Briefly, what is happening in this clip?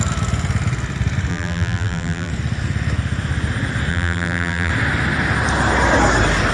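Motor vehicle passing, over a steady low rumble.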